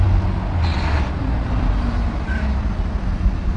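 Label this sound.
truck engine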